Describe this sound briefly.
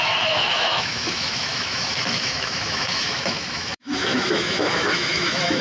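Beef frying in oil and sauce in a wok on a gas burner, sizzling and bubbling as it is turned with a slotted turner.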